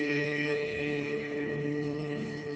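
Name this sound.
mains hum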